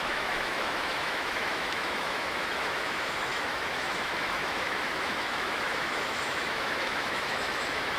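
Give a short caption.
River water flowing steadily, a constant even wash of moving water.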